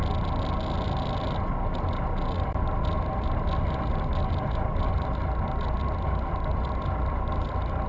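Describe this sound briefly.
Steady low rumble of a Carver 356 motor yacht's engines running at slow speed, heard through a GoPro fixed on the bow.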